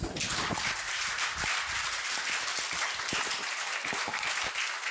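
Audience applauding, starting a moment in, with many individual hand claps standing out.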